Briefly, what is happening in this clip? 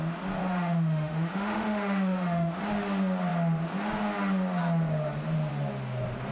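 Turbocharged Honda Civic VTi four-cylinder engine revving hard against its rev limiter.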